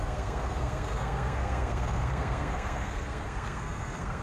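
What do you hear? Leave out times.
Road traffic passing.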